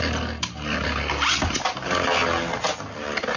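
Two Beyblade Burst tops, Infinite Dragon and Prominence Phoenix, spinning in a clear plastic Beyblade stadium: a steady whirring scrape broken by sharp clacks as they collide, a quick run of clacks near the end.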